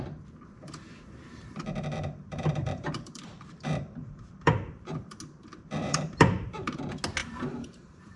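Metal hand tool clicking and knocking against battery terminal hardware as the cable ends are fastened onto the battery posts. Scattered sharp clicks, some in quick runs, with brief scrapes between them.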